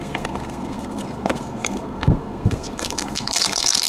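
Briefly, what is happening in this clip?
Foil trading-card pack wrapper being torn open and crinkled.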